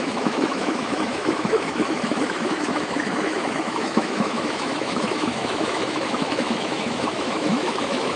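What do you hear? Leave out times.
Small rocky stream running steadily, water spilling around a boulder in a shallow riffle.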